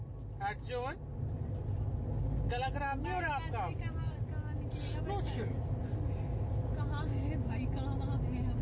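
Steady low rumble of road and engine noise inside a moving car's cabin, with a baby babbling in short high-pitched bursts on and off. A brief hissing noise comes at the very start.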